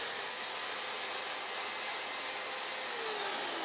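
Miele S7 upright vacuum cleaner's motor running at full speed with a steady high whine. From about three seconds in it winds down, its pitch falling as it slows.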